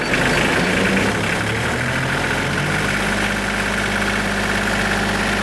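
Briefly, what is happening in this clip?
Bobcat CT230 compact tractor's diesel engine running steadily.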